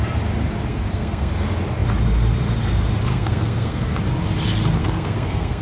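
Steady low rumble of a road vehicle on the move, with a few faint ticks.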